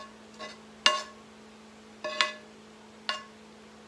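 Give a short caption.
A metal spoon knocking and scraping against a skillet as food is scraped out into a baking dish.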